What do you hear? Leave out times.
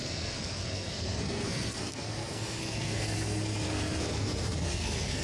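City road traffic heard from a bicycle.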